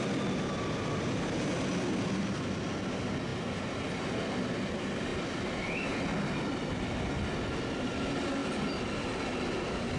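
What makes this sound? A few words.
freight train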